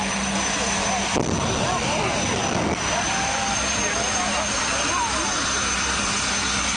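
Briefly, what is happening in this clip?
Jet engine of the Predator jet car running loud and steady.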